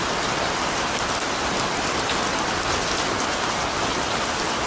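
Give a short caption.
Steady rain, an even hiss with many sharp drop ticks scattered through it.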